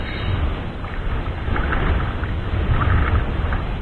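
Water splashing and sloshing as a hooked largemouth bass thrashes at the surface close in, over a low steady rumble, with a few louder splashes about two and three seconds in.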